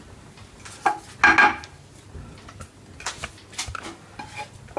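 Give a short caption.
Wooden spatula scraping and knocking against a frying pan and the rim of a saucepan as stewed cabbage is pushed from the pan into the pot. Irregular clacks and scrapes.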